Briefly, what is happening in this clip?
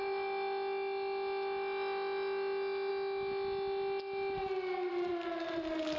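Civil-defence warning siren.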